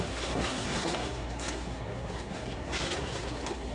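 Soft rustling and crinkling as the stuffing is pulled out of a handbag, with short louder rustles near the start and about three seconds in.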